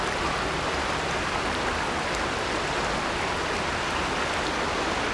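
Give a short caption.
River in flood, running high and fast, making a steady rushing hiss of fast-flowing water.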